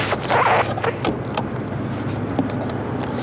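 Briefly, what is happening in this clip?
Hand tool worked against the metal underside and rail of a camper slide-out: irregular clicks and knocks.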